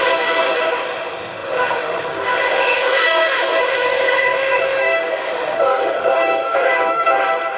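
Norfolk Southern freight diesel locomotive's air horn blowing a loud multi-note chord. It dips briefly about one and a half seconds in, then sounds on, and breaks into shorter blasts from about six seconds in. The horn is sounded as a salute to a bush cutter and a high-rail truck waiting in the siding.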